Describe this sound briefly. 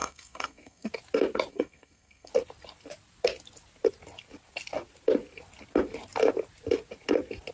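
Biting and chewing a crunchy moulded chalk bar dipped in wet brown paste, very close to a clip-on microphone.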